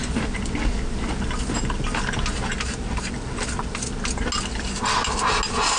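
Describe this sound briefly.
A person eating close up: chewing.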